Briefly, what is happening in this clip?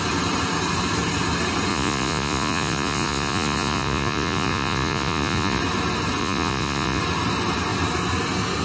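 Rolls-Royce AE3007 turbofan engines of an Embraer Legacy 650 business jet running on the ground before departure.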